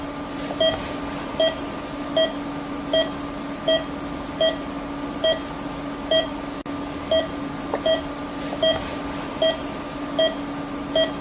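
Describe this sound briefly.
Operating-room patient monitor beeping in time with the patient's heartbeat.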